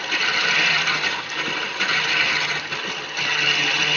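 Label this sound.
utility vehicle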